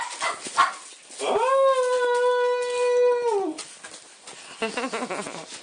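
Puppy giving a few sharp barks, then one long howl of about two seconds that rises at its start and drops away at the end, in excited play.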